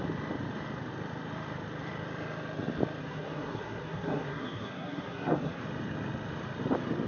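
Motorcycle engine running steadily at cruising speed, with wind rush over the microphone and a few brief thumps in the middle and near the end.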